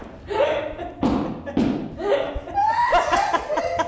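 A woman laughing hard in repeated bursts, with breathy gasps in the middle and higher-pitched, louder laughter near the end.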